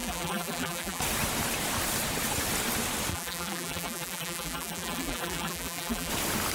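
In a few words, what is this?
falling snow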